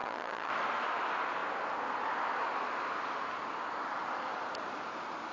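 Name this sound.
ambient noise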